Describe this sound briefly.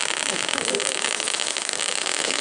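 Crackling pyrotechnics on a radio-controlled Transall C-160 model aircraft.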